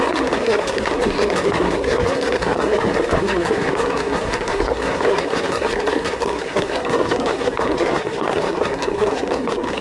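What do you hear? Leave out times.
A motor vehicle travelling at a steady speed: a continuous mid-pitched motor whine that drifts slightly in pitch, with scattered sharp clicks.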